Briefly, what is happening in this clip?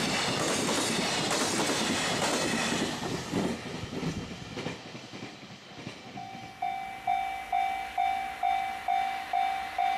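Container freight train running past at speed, its flatcar wheels clattering over the rail joints in a fast, regular rhythm.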